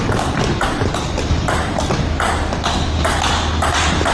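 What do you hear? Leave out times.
A table tennis rally.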